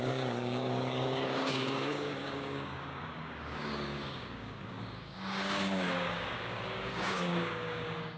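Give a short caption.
Modified cars accelerating hard one after another, engines revving up through the gears. Each car's note climbs steeply and drops back at each shift as it pulls away or passes close by.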